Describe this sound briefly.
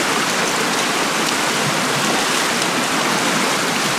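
Shallow river rushing over stones in a steady, even hiss, with a few faint clicks.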